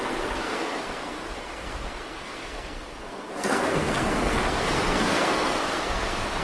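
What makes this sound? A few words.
ocean waves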